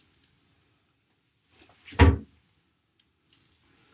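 Hands working long hair into a French braid, with faint crackling and rustling from the hair. One short, loud, low thump comes about halfway through.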